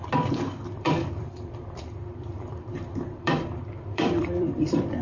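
A wooden spoon stirring fish in coconut milk in a metal pot, knocking and scraping against the pot's side. About half a dozen irregular knocks sound over a steady low hum.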